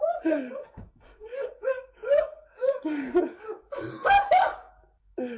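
Men laughing hard in quick repeated bursts, dying away briefly a little after four and a half seconds in before a couple more bursts.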